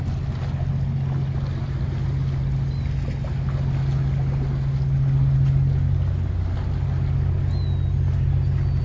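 Steady low drone of a boat engine running in the harbour, with a few faint, short high chirps above it.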